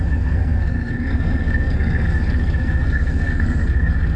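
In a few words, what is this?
boat engine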